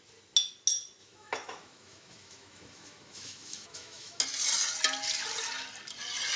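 A few sharp clinks against a metal pot. Then, from about four seconds in, a metal spoon stirs turmeric water in the pot, scraping and swishing for a couple of seconds with some squeaky tones.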